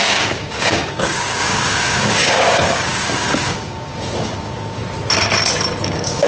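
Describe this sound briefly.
Metal parts of a cycloidal pinwheel reducer knocking and clinking as it is assembled onto its electric motor: the cast housing and output shaft end are seated.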